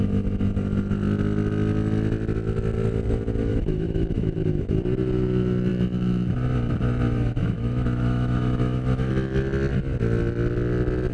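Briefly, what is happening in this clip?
Motorcycle engine heard from on board while riding. The pitch climbs under acceleration and drops sharply again and again as gears are changed and the throttle is rolled on and off.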